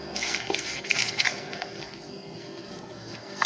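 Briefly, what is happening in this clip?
Wet squelching and rustling of chopped tomato, pepper, onion and parsley being pressed and spread over fish in a metal tray by a rubber-gloved hand, coming in irregular bursts.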